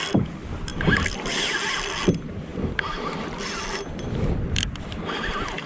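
Spinning reel being wound in short spells of a second or so while a lure is retrieved from a plastic sit-on-top kayak, with a few soft knocks and water lapping at the hull.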